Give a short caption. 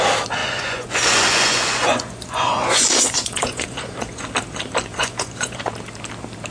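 Close-miked eating of spicy Buldak stir-fried noodles with corn and cheese: wet chewing and mouth clicks throughout, broken by a few longer noisy slurps of noodles.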